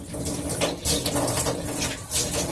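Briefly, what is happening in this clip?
Kitchen tap running into a sink.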